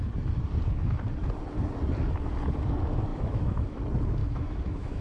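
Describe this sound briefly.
Continuous wind rush on the microphone mixed with tyre rumble and rattling from a mountain bike riding down a trail, with a faint steady hum that comes and goes.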